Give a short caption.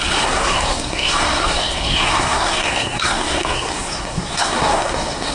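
Hands mixing chopped raw meat and offal with herbs and onions in an enamel bowl: wet squishing and rustling as the pieces are kneaded and tossed.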